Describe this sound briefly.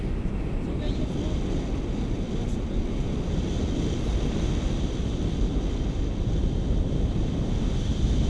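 Airflow buffeting the camera's microphone in flight under a paraglider, a loud, steady, low rumbling rush of wind noise.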